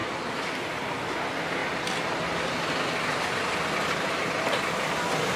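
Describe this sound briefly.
Steady road traffic noise, with faint voices.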